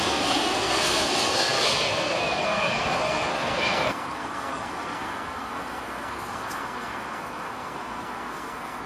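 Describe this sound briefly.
Boeing 747 jet engines on final approach, passing low overhead. The sound builds from a steady distant rumble to a loud rush.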